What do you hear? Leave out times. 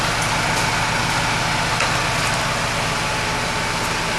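Steady street-traffic background with a constant low engine-like hum, broken by a few light clicks.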